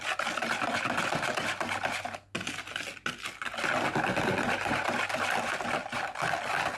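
Metal wire whisk beating instant chocolate pudding mix in a plastic measuring jug: a fast, continuous clatter and scrape of the wires against the plastic. It breaks off briefly about two seconds in and stops just before the end.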